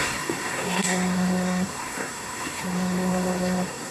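Mobile phone vibrating with an incoming call: two steady one-second buzzes a second apart, with a short click at the start of the first.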